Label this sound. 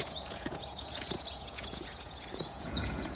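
alpaca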